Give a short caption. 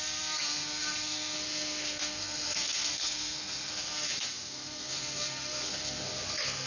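A 12-volt cordless grass trimmer (CDGT360 Xenon) with a steel blade running and cutting grass.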